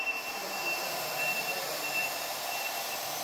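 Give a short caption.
Electric motors of radio-controlled model construction machines running against a steady mechanical background.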